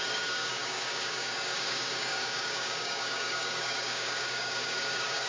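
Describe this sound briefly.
Small metal lathe running steadily with the spindle turning a steel gear blank.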